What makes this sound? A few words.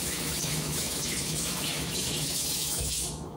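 water faucet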